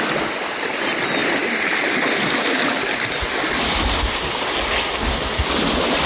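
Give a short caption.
Sea waves washing onto a pebble beach.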